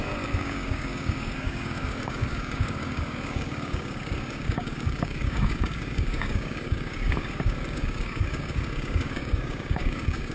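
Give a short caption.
Enduro dirt bike engine on the move over a rough trail, revs rising and falling with the throttle, with frequent knocks and rattles as the bike jolts over bumps.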